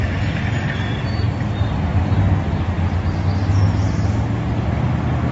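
Near-quiet outdoor ambience: a faint low steady hum with a few faint bird chirps.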